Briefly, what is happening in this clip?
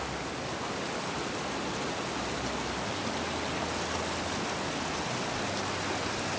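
Steady rush of falling and flowing water, from the Staubbach waterfall and a small rocky mountain stream.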